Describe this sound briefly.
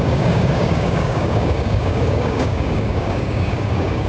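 Tohoku Shinkansen bullet train passing at high speed.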